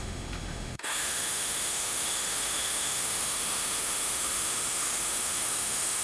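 A small power-tool motor running steadily, heard as an even hiss with a faint high whine, starting suddenly about half a second in and held at one low level.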